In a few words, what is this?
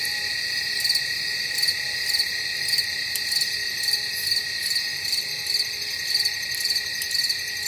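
cricket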